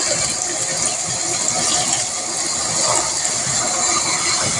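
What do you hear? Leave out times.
A few knocks.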